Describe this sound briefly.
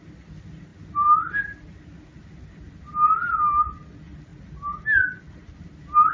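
Water sloshing and splashing in a plastic tub as a husky moves about in it and climbs out. After a cut come about half a dozen short, high, rising squeaks from a husky puppy.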